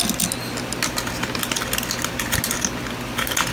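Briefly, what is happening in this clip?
A diecast truck's plastic-windowed box being opened by hand: irregular clicks, taps and short crinkly rustles of plastic and cardboard.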